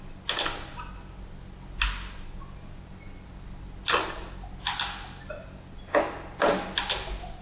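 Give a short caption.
Scattered single clicks of a computer mouse and keyboard, about a dozen spread unevenly with quiet between them.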